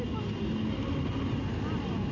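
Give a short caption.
City street ambience: a steady low traffic hum mixed with the chatter of passers-by.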